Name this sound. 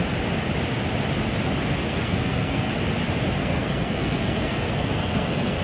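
weir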